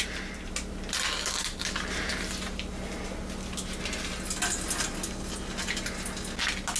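Plastic tofu package handled on a plastic cutting board: scattered short crinkles and light knocks over a steady low hum.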